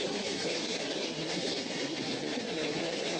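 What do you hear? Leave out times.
Freight train cars rolling steadily past, a continuous rumble of wheels on rail with occasional clacks.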